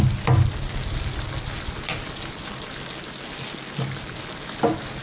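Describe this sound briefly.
A wooden spoon knocking and scraping against a metal mesh strainer as parboiled rice is pushed out of it onto chicken in a stainless steel pan: about eight irregular knocks, over a low steady sizzle from the pan.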